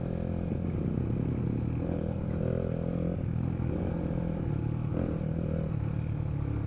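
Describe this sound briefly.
Crossfire dirt bike engine running as it climbs a hill road, its pitch rising and falling several times with the throttle.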